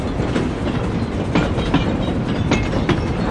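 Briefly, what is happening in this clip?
Sn3 model train cars rolling along the track, their wheels clicking irregularly over rail joints above a steady running noise.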